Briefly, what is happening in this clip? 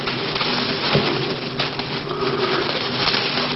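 Hamster moving about, making faint, irregular small clicks and scratches, over a steady low hum.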